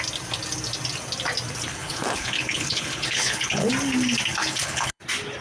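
Potato pieces deep-frying in hot oil in a karahi, a steady crackling sizzle, with a sharp knock about two seconds in.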